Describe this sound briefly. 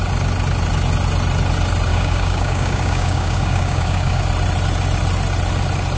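Mahindra 575 DI tractor's four-cylinder diesel engine running steadily at low speed.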